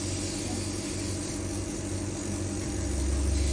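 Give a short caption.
Steady low background hum with hiss.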